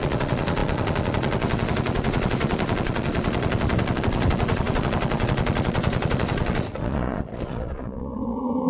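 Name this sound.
machine gun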